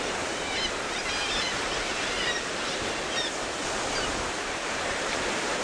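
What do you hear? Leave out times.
Sea waves breaking and washing up a sandy, shingly beach: a steady surf noise.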